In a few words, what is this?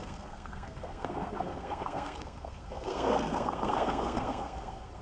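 boat hull water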